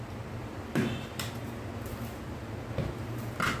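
A few faint light clicks and taps from a rotary cutter and acrylic ruler being handled on a cutting mat: one about a second in and a sharper one near the end, over a faint steady low hum.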